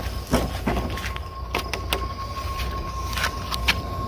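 Makita 18V X2 (36V) brushless cordless lawn mower running with a steady electric whine, mixed with short knocks and rustles, the loudest right at the start.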